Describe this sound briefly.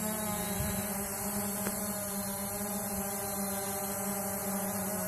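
SJRC F11 brushless quadcopter hovering close by, its four propellers giving a steady buzzing hum.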